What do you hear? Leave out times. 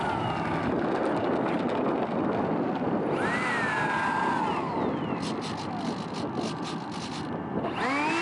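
Electric ducted fan of an 80mm RC F-86 jet spooling up with a high, rising whine, several times.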